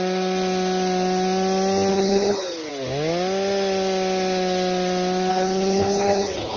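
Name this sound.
chainsaw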